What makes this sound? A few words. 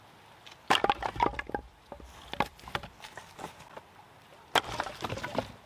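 firewood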